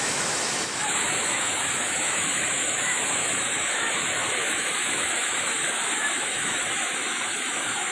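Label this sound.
waterfall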